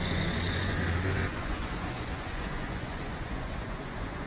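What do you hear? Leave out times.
Road traffic: vehicle engines and tyre noise, in several segments that change abruptly from one to the next.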